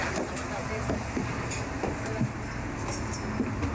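Inside a double-decker bus: the engine running as a steady low rumble, with scattered rattles and knocks from the bodywork and fittings.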